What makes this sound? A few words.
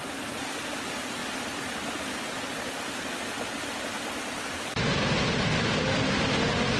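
waterfall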